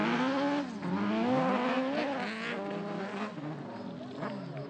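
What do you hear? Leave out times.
Autocross race cars and buggies flat out on a dirt track, several engines at once. Their pitch climbs and drops again and again as the drivers rev, shift and lift for corners, and cars pass close by.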